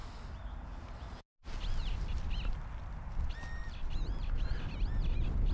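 Wind buffeting the microphone in an open field, with a run of short, high, arching bird calls over it from about one and a half seconds in. One brief steady beep comes a little past the middle, likely the metal detector giving a signal.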